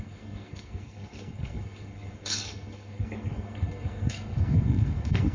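Scattered clinks and taps of plates and cutlery, with a short scraping noise about two seconds in and a run of low bumps near the end.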